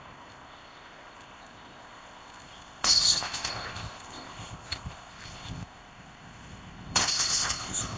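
Discs striking the hanging steel chains of an Innova disc golf basket three times, about four seconds apart. Each hit is a sudden metallic jangle of chains that rings and dies away over about a second.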